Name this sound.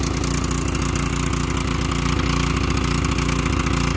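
lawn tractor engine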